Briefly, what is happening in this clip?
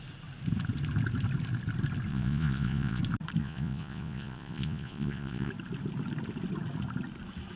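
Scuba diver's regulator breathing, heard underwater through a camera housing.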